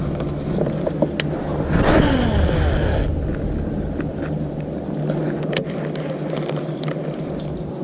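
Clicks and rattles from handling a baitcasting rod and reel, with a brief falling whirr about one and a half seconds in, over a steady low rumble.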